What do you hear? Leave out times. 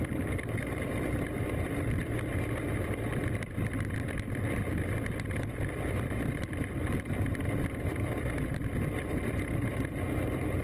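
Classic scooter engine running steadily under way along a gravel road, with wind and road noise on the microphone.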